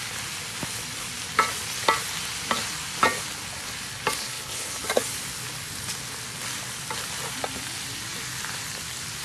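Sliced palm heart and minced pork sizzling as they are stir-fried in a steel wok, a wooden spatula scraping through the food. A few sharp knocks ring out between about one and five seconds in as the spatula strikes the pan.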